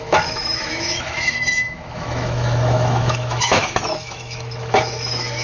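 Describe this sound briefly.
Impact fatigue drop test rig running through its cycle at 12.66 cycles a minute.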